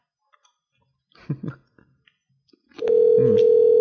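Telephone dial tone on the show's phone line: one steady tone that comes in about three seconds in, after the called party has hung up. A brief voice sounds faintly under it.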